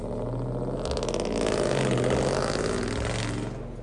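A motor vehicle's engine running, with engine and road noise swelling to a peak about two seconds in and then easing off.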